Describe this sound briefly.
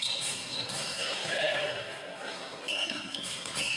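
Futsal play in a sports hall: players shouting and calling to each other, with the ball being kicked and bouncing on the wooden floor, all echoing in the hall.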